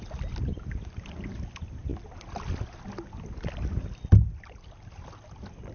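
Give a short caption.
A kayak being paddled.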